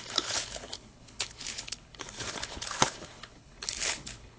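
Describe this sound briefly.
Plastic shrink-wrap crinkling and tearing as a 2018-19 Panini Select Basketball hobby box is unwrapped and opened, with irregular rustles and sharp little clicks of cardboard and card packs being handled.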